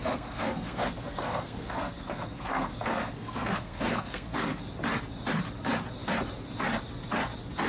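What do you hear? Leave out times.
Hands scrubbing a wet, soapy golden retriever's fur in a tub.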